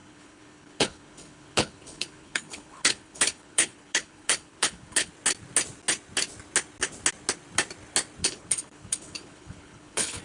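Hand hammer striking a red-hot steel adze (basula) blade on an iron anvil during forging: a steady run of sharp metallic blows, about three a second, starting about a second in, with a few scattered blows near the end.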